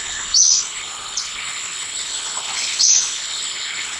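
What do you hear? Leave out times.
Steady high-pitched insect drone, such as cicadas or crickets.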